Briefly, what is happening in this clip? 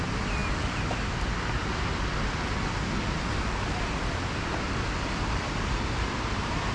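Steady rumble of city road traffic, with no single vehicle standing out.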